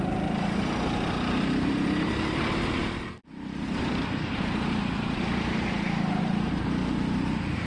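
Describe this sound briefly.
Rental kart's small petrol engine running hard from the driver's seat, its pitch rising and falling as it accelerates out of corners and lifts into them.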